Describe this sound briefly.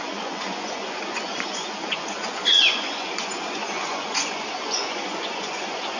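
A pileated woodpecker calling in the distance.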